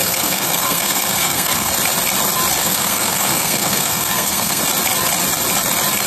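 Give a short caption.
3 kg Mill City drum coffee roaster running with a 1 kg batch of green coffee beans tumbling in its turning drum: a steady hissing rattle of beans over the machine's running noise.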